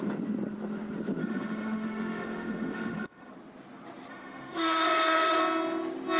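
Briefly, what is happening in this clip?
Electric commuter train (ex-JR 205 series EMU) running past close by on a curve: a steady rumble with wheels clacking over rail joints and brief high wheel squeals.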